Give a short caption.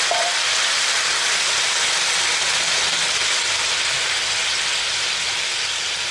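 Pressure-cooked mutton pieces and their leftover cooking liquid hitting hot mustard oil and ghee with fried onions in a nonstick pan.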